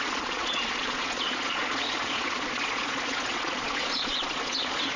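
Wire balloon whisk beating a thin liquid sauce in a bowl: a steady, wet swishing.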